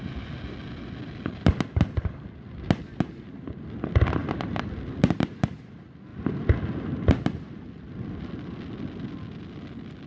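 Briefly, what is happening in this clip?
Aerial fireworks shells bursting, with many sharp bangs at irregular intervals, several coming in quick clusters, over a steady background noise between them.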